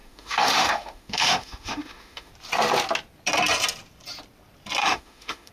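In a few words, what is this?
digging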